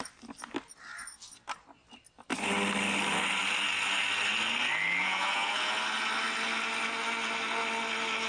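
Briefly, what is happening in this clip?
Electric mixer grinder's stainless-steel jar powdering granulated sugar.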